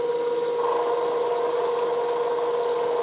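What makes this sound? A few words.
lathe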